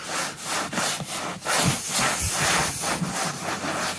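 A cloth rubbing back and forth over a seat cover's upholstery in quick, repeated wiping strokes. The cloth is damp with WD-40 and is wiping wax marker lines off the new cover.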